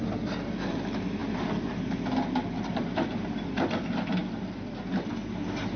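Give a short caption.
Hidromek 102S backhoe loader's diesel engine running while the backhoe arm digs, its note swelling louder at times as the hydraulics take load. Sharp knocks and clanks come now and then from the bucket and arm working in the soil.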